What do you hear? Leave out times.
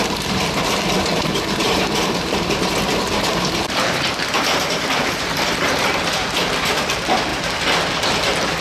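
Hail and heavy rain pounding down on the gas-station canopy and cars: a loud, dense roar packed with sharp hits.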